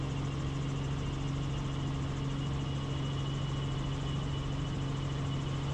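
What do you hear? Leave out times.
Helicopter in flight: a loud, steady drone of engine and rotors with a constant low hum, unchanging throughout.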